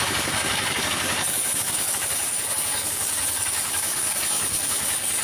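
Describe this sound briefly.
Portable sawmill running: its stationary diesel engine drones steadily while the saw rips lengthwise through a log.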